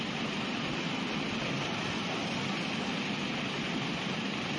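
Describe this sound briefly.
Road traffic moving through standing floodwater on a wet road: a steady rush of engines and tyres in the water.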